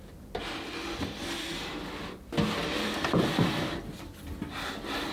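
Aerosol hair-styling spray hissing in two long bursts onto a mannequin's hair, with a few light knocks from handling in between.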